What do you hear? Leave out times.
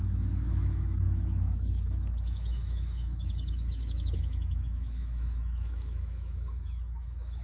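Young chickens calling.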